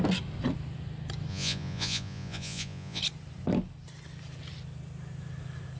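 A fillet knife and sharpening stone being handled on a plastic fish-cleaning table: a string of short scrapes and knocks, the loudest about three and a half seconds in, over a steady low hum.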